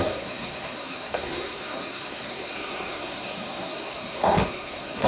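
Homemade delta robot working a pick-and-place move: a few small clicks and knocks from the arm and coin, then a cluster of sharp clicks with one loud clink about five seconds in as a coin meets the upturned baking tray. A short stepper-motor hum sounds at the start and again near the end.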